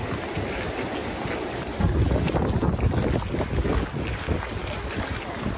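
Wind buffeting the microphone in uneven low rumbles, over the rush of fast-flowing water in a stone-walled channel.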